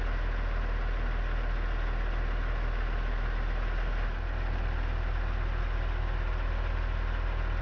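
Kenworth T800 dump truck's diesel engine idling steadily, heard up close.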